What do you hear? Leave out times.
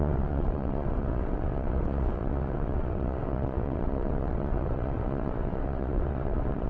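Motorcycle engine heard from the bike while riding.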